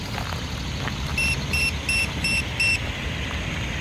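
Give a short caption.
Electric RC coaxial helicopter on the ground with its brushless motor and two rotors turning, a steady whir with a whine that rises slowly in pitch.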